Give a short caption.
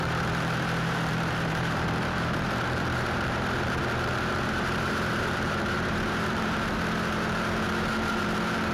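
A waterski racing boat's exposed inboard racing engine running hard at speed, heard from on board: a loud, steady drone mixed with rushing wind and water.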